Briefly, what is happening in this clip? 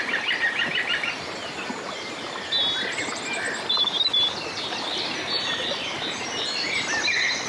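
Several songbirds singing in overlapping phrases of trills and chirps over a steady background hiss.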